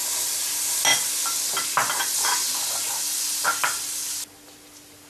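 Butter sizzling as it melts in a nonstick pan, with a silicone spatula pushing the pieces around and tapping against the pan several times. The sizzle cuts off suddenly a little before the end.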